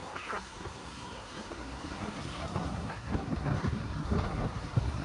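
Motorcycle cruising at around 45 km/h: engine and road noise under a heavy wind rumble on the microphone, which gets gustier and louder in the second half.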